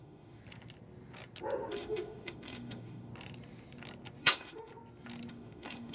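A socket on a long extension tightening a worm-gear hose clamp on an oil-cooler hose: a run of irregular small metallic clicks and ticks as the tool turns, with one sharp, much louder click about four and a half seconds in.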